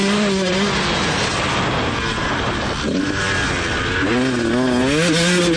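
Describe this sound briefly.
KTM 150 XC-W two-stroke dirt bike engine under way.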